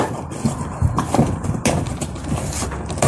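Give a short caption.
Irregular knocks, taps and scrapes of a small cardboard box being handled and its flaps pulled open.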